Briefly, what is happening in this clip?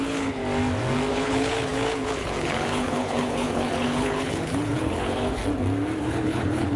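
Lifted mud truck's engine revving hard and loud, its pitch swinging up and down again and again.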